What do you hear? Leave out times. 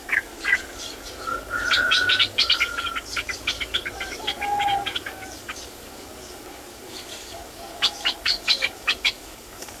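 Black-winged kite nestlings chirping faintly in quick runs of short, high notes, in three bouts: begging calls while the parent feeds them at the nest.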